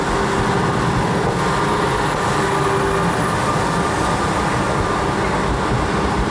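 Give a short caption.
Electric passenger train at a station platform.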